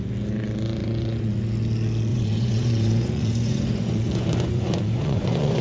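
A classic car's engine running at a fairly steady pitch, rising and falling slightly.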